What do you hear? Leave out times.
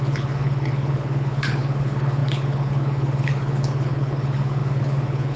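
Eating sounds: scattered wet clicks and squishes as cooked shrimp is chewed and peeled by hand, over a steady low hum.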